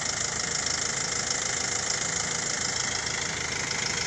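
Truck engine of a truck-mounted boom lift running steadily at idle.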